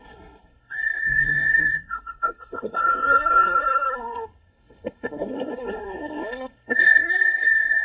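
Whistled call for summoning chickens: a long steady high note, a few quick short lower notes, then a long lower note, with the high note coming again near the end. Hens cluck in between.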